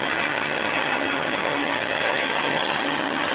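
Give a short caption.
Loaded tank cars of a freight train rolling past at speed: a steady rumble and clatter of steel wheels on the rail, with a thin, steady high squeal from the wheels.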